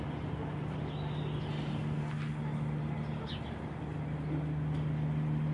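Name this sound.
motor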